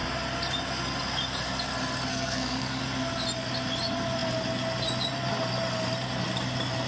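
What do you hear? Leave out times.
Bobcat MT85 mini track loader's diesel engine running steadily under a constant whine while the machine drives on its rubber tracks, with scattered small high squeaks.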